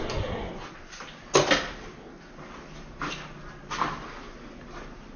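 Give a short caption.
A few knocks and thumps in a room.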